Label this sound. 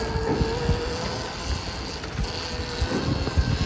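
electric dirt bike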